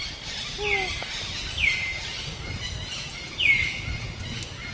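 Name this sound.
bird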